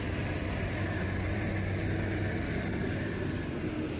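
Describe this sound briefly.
A car driving through deep floodwater in the rain: water washing and spraying against the body over the engine's low, steady drone.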